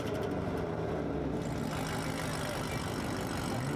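Chevrolet C7 Corvette's V8 running at a steady low idle, then revving up briefly near the end.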